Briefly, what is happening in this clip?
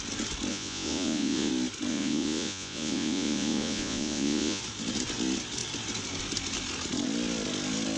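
Dirt bike engine revving up and down over and over.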